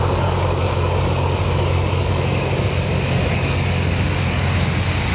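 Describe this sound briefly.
Loram RG-404 rail grinder at work: a loud, steady roar of its grinding stones over a deep engine hum.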